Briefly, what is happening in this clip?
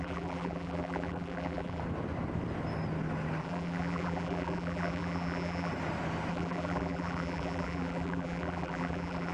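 Wirtgen W250 cold milling machine running under load, its drum milling asphalt and its conveyor dropping the millings into a dump truck: a steady, loud engine drone under a dense grinding noise.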